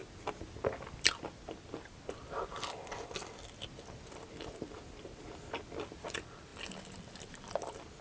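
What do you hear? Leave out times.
Close-up biting and chewing of crunchy sauced chicken wings: the crisp breading cracks and crackles in quick, irregular bursts with each bite, between wet chewing.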